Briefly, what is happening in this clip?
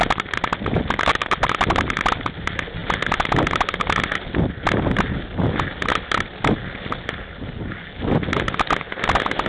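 A 26-inch-wheel mountain bike riding over bumpy snow: a rapid, irregular clatter and knocking as the bike and its mounted camera jolt, over the crunch of the knobby tyre in the snow and wind on the microphone.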